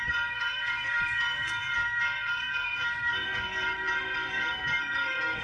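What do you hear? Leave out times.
Railroad grade-crossing warning bell ringing continuously.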